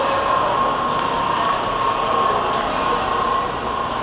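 Steady hiss and hum of a large indoor mall's background, with a faint steady tone running through it and no distinct event.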